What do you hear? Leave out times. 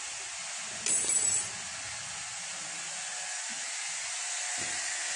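A steady hiss.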